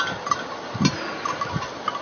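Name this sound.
sheep bell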